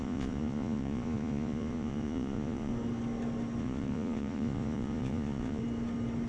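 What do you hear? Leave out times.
Dake hand-pumped hydraulic shop press pressing a bearing into a Mazda rotary engine rotor.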